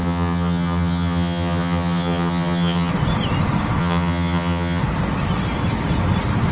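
Steady rushing of the fast-flowing Mara River in flood, with birds calling in short, high, wavy chirps over it.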